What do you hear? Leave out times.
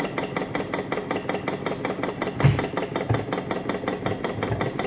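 Small walking-beam model Stirling engine, flame-heated, running with a rapid, even mechanical ticking and a steady faint hum. A few soft low thumps come through now and then.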